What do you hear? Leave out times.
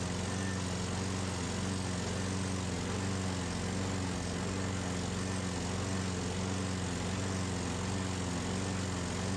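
Briggs & Stratton Quantum 6.5 hp lawnmower engine starting: a few brief knocks as it turns over.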